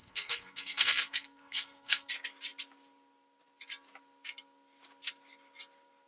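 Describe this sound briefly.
Steel foot plates with welded-on nuts clicking, knocking and scraping as they are handled and set down on a steel tabletop.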